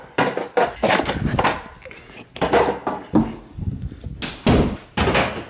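Interior door being shoved shut and banged against, an irregular run of thuds and knocks, about two a second.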